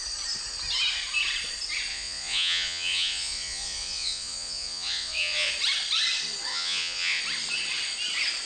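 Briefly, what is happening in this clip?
Tropical rainforest ambience.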